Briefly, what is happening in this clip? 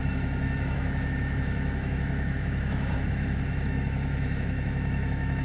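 New Holland Workmaster 40 compact tractor's diesel engine running steadily, heard from a distance.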